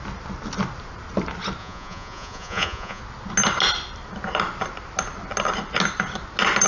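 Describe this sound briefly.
Steel gears and shafts of a Formula Ford gearbox clinking and knocking against each other as they are fitted together by hand.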